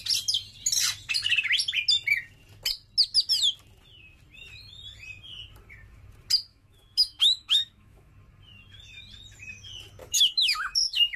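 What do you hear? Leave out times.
Oriental magpie-robin singing.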